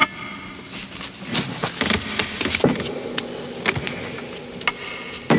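A string of sharp clicks and knocks at irregular intervals, the loudest one near the end, over a faint steady hum.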